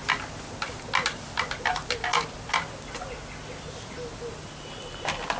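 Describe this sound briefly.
Light metallic clicks and clinks of thin wire hangers and small metal parts knocking against a metal rod and a plastic tub as they are handled and lifted out of a bath.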